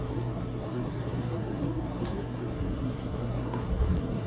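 A steady low rumble with a faint hum under it, a few faint ticks, and one sharp click at the very end.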